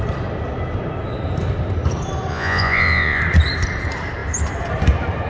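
Basketball game sounds on an indoor court: a loud high squeal about two seconds in, the ball thumping on the floor twice, and short high squeaks of sneakers over a steady background din.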